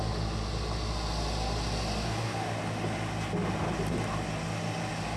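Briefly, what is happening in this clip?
Volvo EC210 excavator's diesel engine running steadily as the bucket digs into rocky earth.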